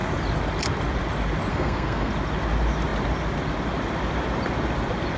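Steady rushing of river rapids mixed with wind buffeting the microphone, with two short sharp clicks about a quarter second and half a second in.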